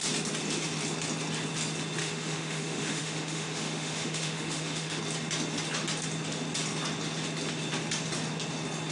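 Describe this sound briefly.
A small battery-powered toy ball with a furry tail whirring steadily as it rolls and jerks across a vinyl floor. Many light clicks and knocks are scattered through it, from the toy bumping about and a small dog's claws on the floor.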